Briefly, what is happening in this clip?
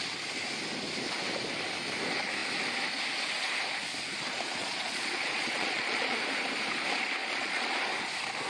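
Continuous rushing noise of riding down a groomed ski slope: wind buffeting the microphone and the hiss of sliding over packed snow, steady throughout.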